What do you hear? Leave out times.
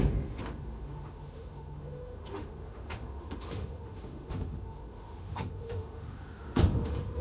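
Inside an Osaka Metro 24 series subway car stopped at a station.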